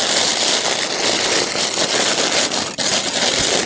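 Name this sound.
tissue paper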